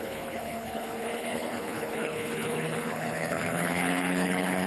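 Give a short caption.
Paramotor engine running loud and close, heard from the pilot's own frame.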